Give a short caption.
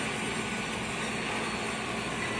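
Steady drone of the engine of the cargo-loading machinery moving the load into the aircraft.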